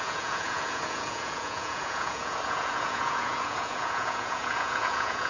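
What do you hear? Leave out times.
Homemade band sawmill cutting a large mahogany log into a plank.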